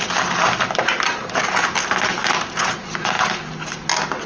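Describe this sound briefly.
Crumpled, wrinkled paper pages of a handmade sketchbook crinkling and rustling as they are turned and smoothed by hand.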